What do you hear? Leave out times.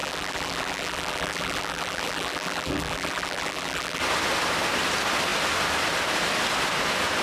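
Steady summer rain falling on trees and foliage, a constant even hiss.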